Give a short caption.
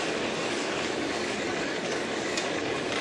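Textile mill spinning machines running: a steady, loud mechanical clatter, with an occasional sharper clack.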